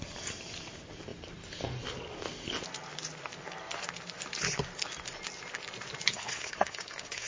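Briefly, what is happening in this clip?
Close-up chewing and biting: irregular wet mouth clicks and smacks as food is chewed.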